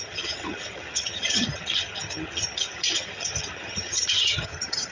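Glass bangles clinking and jingling irregularly on the wrist of a hand kneading rice-flour dough. Under them, soft pressing and scraping of the dough against a steel plate.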